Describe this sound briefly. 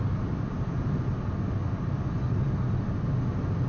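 Car driving at speed, heard from inside the cabin.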